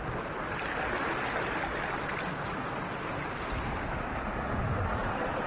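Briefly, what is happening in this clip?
Sea surf washing on the shore, with wind rumbling on the microphone.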